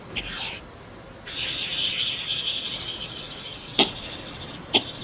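Apple Pencil 2 tip drawing on an iPad Pro screen: a short scratch, then a scratchy stroke of about two seconds. Two sharp taps of the pencil tip on the glass follow, about a second apart near the end.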